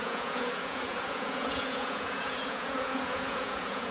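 A crowd of honey bees flying loose around an open hive and package, buzzing in a steady, wavering hum.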